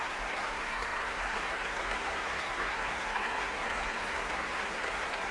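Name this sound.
applause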